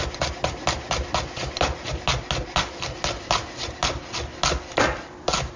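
Chef's knife slicing a serrano pepper thin on a wooden cutting board: quick, even knocks of the blade on the board, about four to five a second, thinning out and stopping near the end.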